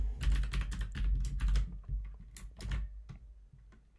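Typing on a computer keyboard: a quick run of keystrokes for about two seconds, then a few scattered key presses that trail off.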